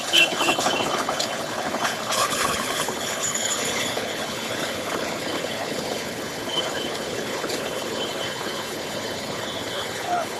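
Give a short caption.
Street traffic noise with heavy trucks running and indistinct voices.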